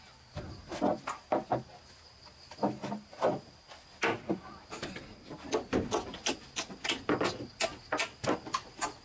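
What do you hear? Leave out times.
Irregular knocking and clattering: many sharp knocks in quick, uneven succession, some in tight clusters.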